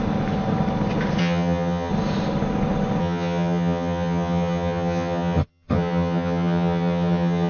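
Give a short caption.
Steady machinery hum: a low drone with several held tones, broken by a few faint clicks.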